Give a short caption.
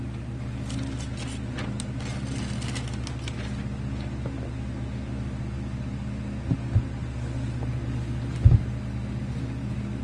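Steady low machine hum in a small room.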